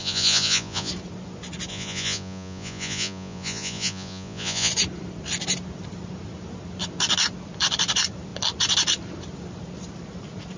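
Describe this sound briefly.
Hand nail file rasping against long acrylic gel (polygel) nail extensions, in irregular runs of scratchy strokes with short pauses between them.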